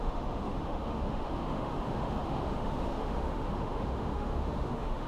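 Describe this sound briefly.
KTM 390 Adventure single-cylinder motorcycle riding steadily through a long road tunnel: a constant rush of engine, wind and road noise, with the tunnel's traffic rumble around it.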